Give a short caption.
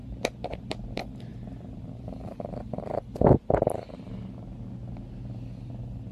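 A 5-month-old F1 Savannah kitten purring steadily as a low hum.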